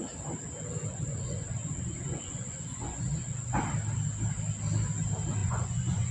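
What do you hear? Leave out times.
Steady, unbroken high-pitched insect drone, with a low steady hum underneath and a few faint clicks.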